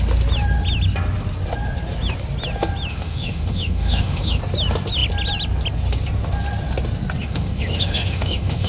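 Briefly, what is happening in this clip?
Ducklings peeping continuously in rapid, high-pitched chirps.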